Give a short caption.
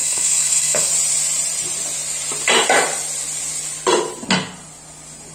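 Chopped tomatoes, onions and green chillies sizzling in oil in a cooking pot while a wooden spatula stirs and scrapes them, knocking against the pot several times.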